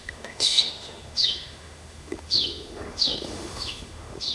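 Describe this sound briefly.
A bird chirping faintly and steadily.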